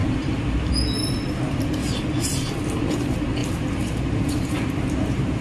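Hand-eating sounds: fingers mixing and squeezing cooked rice on a plastic plate, with soft wet squishing and mouth chewing sounds, over a steady low background hum.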